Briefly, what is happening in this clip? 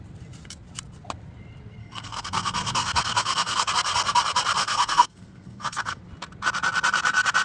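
Hand hacksaw cutting through PVC pipe.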